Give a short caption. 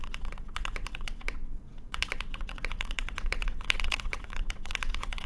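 Continuous typing on a Love TKL mechanical keyboard fitted with lubed NOS Cherry MX Vintage Black linear switches, a polypropylene plate and ePBT keycaps.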